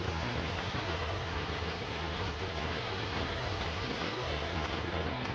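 A steady rushing noise with a deep rumble underneath, holding evenly throughout.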